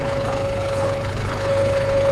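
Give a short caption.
Steady drone of an idling truck engine, which the speaker puts down to a KamAZ standing nearby.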